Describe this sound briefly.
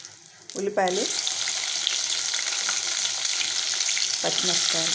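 Tempering in hot oil in an aluminium kadai: faint crackling from dried red chillies frying.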